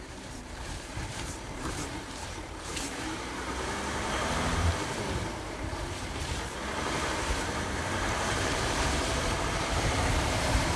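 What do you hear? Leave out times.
Audi car engine pulling slowly up a rough grassy off-road track, its note growing louder and rising and falling as the driver works the throttle, with wind buffeting the microphone.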